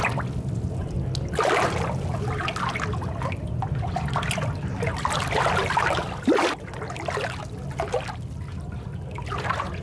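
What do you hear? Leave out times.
Swimming-pool water gently lapping and trickling, quiet, with a steady low rumble underneath.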